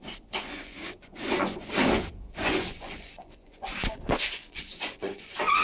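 Wooden boards and frames being shifted and stacked, scraping and clattering on each other and the floor, with two sharp wooden knocks about three and a half seconds in.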